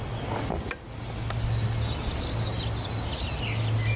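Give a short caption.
Outdoor background noise with a steady low hum and a few short high chirps.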